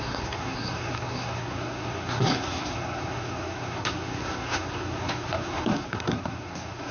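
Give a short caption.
Hands working on a paper craft piece: scattered taps, knocks and rustles as craft materials and a hot glue gun are handled and pressed into place.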